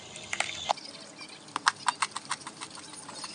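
Crunching of hard, crisp whole-wheat oat protein cracker sticks: a few light clicks, then a quick run of sharp crunches, about four or five a second, in the second half.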